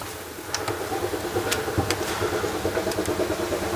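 Steam locomotive approaching: a fast, regular working beat that grows steadily louder.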